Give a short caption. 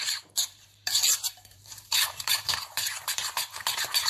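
A spoon stirring and scraping a thick yogurt-and-spice marinade in a glass bowl, with sharp clicks of the spoon against the glass.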